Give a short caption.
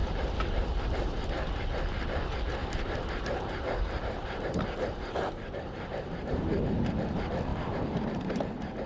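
Wind rushing over the microphone and tyres rolling on asphalt as a road bike is ridden at speed, with scattered light clicks and rattles from the bike.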